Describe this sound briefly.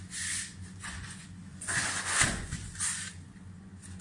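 Packaging being handled while a TV is unboxed: a foam packing block and cardboard rubbing and scraping against each other, with plastic wrap crinkling, in irregular bursts over a low steady hum.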